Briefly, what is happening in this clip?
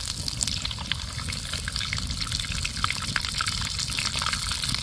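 Open wood fire crackling and hissing.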